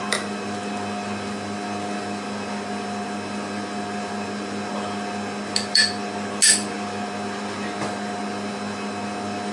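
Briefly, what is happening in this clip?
Metal ladle clinking now and then against a stainless steel pot and a ceramic serving bowl as soup is ladled out, with two sharp, louder clinks in quick succession late on. A steady electrical hum runs underneath.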